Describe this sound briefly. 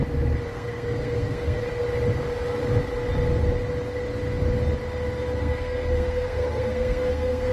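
Scania N230 bus heard from on board, its diesel engine running hard under load as a deep steady rumble, with a drivetrain whine that climbs slowly in pitch as the bus gathers speed.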